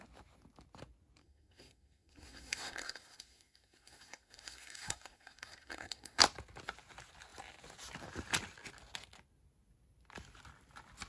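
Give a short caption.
Hands opening and handling a cardboard ration reheating-kit box and its packaging.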